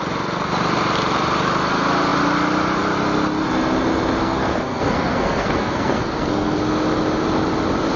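KTM RC 200's single-cylinder engine running under way, its note climbing gently in two stretches, over a steady rushing noise of the ride.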